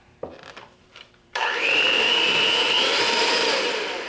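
Electric hand mixer switched on about one and a half seconds in, its beaters whirring through thick gingerbread batter with a steady high whine.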